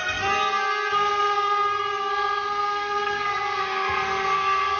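A loud, long, steady horn-like tone, rich in overtones, that comes in about half a second in and is held without a break.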